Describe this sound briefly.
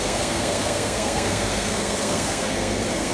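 Flexographic printing press for HDPE/PP woven sacks running steadily: its rollers turn with a constant whirring hum that holds the same level throughout.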